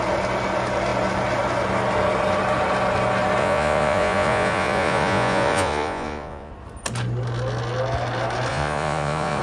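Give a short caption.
JET metal lathe running with a steady motor hum and gear whir.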